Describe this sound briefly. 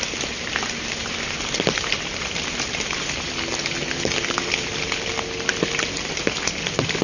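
Rain falling: a steady hiss with frequent sharp, irregular taps of single drops landing close by.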